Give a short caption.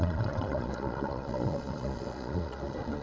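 Underwater sound on a scuba dive: a steady rush of water noise.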